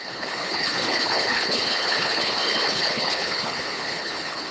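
Insects chirping in a fast, even pulse of about seven a second over a steady hiss, fading in at the start and beginning to fade near the end.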